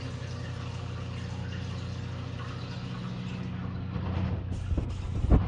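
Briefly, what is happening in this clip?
Aquarium filter running: a steady low hum with trickling water.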